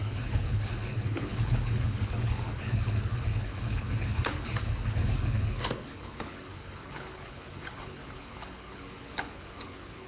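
Plastic wiring-harness connectors and clips clicking sharply a few times as they are unplugged in a Toyota Prius engine bay. A low rumble underneath drops away about six seconds in.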